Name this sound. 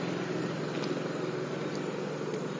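motor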